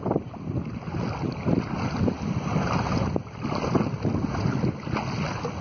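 Wind buffeting the microphone in uneven gusts over small waves lapping in shallow sea water.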